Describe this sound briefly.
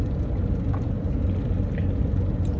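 Steady low hum of a car idling, heard from inside the cabin, with faint scattered clicks as a drink is sipped.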